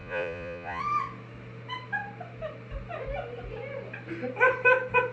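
A man and a girl laughing, with a high squealing cry about a second in and a run of quick, rhythmic laughter near the end.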